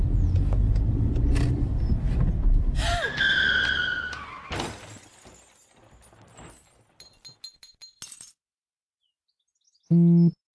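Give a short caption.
A phone's text-notification vibration buzz.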